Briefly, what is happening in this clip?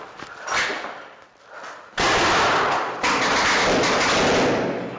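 Paintball markers firing rapid strings of shots at close range. The firing comes in two loud stretches.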